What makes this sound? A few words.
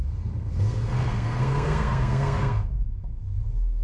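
car engine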